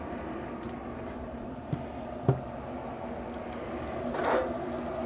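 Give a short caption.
Battered chicken deep frying in a skillet of hot oil: a steady sizzle and bubbling.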